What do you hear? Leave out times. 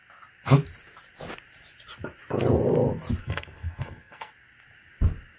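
A small dog and a cat play-wrestling: a scuffle of short knocks and thumps.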